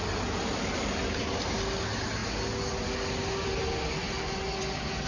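Town street ambience: a steady low rumble of traffic, with a faint engine hum holding one pitch.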